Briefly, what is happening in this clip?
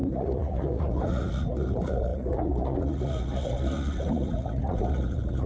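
Wind buffeting the microphone as a low rumble.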